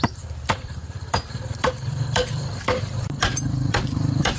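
Machete blade chopping at the base of a bamboo post: nine sharp, evenly spaced strikes, about two a second.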